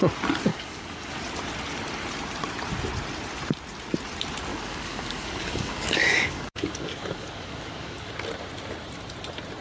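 Steady rain falling, with a few sharp taps and clicks scattered through it.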